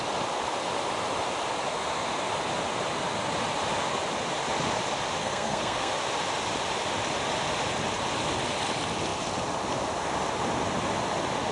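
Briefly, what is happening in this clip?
Pacific Ocean surf washing up a sandy beach at the water's edge: a steady rush of breaking waves and foam.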